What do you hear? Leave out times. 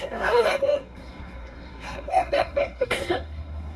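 Two women laughing in short bursts.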